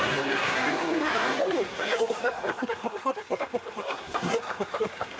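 A steady rushing noise with people's voices over it, short excited calls coming thick and fast from about one and a half seconds in.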